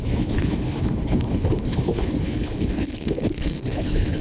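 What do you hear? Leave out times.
Scattered clicks and knocks from a plastic fishing kayak and its gear as it is paddled and turned on choppy water.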